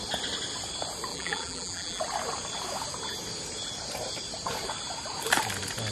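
Steady night chorus of crickets and other insects, with small trickling and dribbling water sounds from the stream and a sharp click about five and a half seconds in.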